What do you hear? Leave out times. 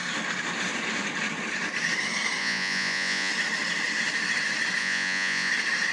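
Heavy machine running steadily at a quarry site.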